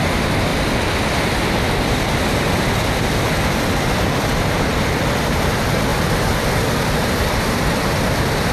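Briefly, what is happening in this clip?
Floodwater pouring over the spillway of the Sardar Sarovar Dam, a large concrete dam. The falling water makes a steady, unbroken rushing with no rise or fall.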